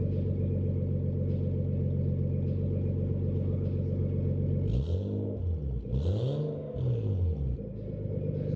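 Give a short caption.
Nissan Skyline R32's RB-series turbocharged inline-six idling steadily through its cut and re-welded HKS exhaust.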